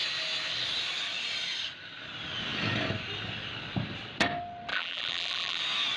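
Angle grinder cutting through a steel bar, a steady high grinding hiss. It breaks off about two seconds in while the bar is moved, with a few metal knocks and a short metallic ring, then cutting resumes about five seconds in.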